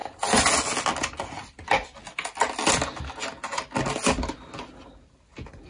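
Clear plastic blister being pried and torn off a cardboard backing card, a run of crackling plastic and tearing card with sharp clicks, dying down about four seconds in.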